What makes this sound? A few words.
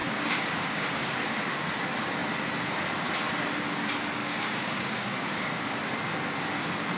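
recycling machinery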